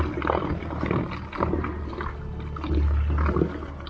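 A 36-pound-thrust electric trolling motor running shallow and slow, its propeller churning near the surface and making bubbling, gurgling splashes. Under it runs a low rumble that swells at the start and again about three seconds in.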